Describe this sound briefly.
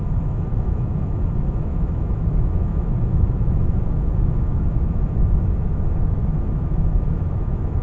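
A steady low rumble with a faint, constant high hum over it.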